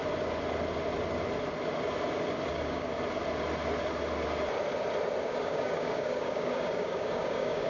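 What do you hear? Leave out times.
Steady engine and road noise of a moving coach, heard from inside the cabin.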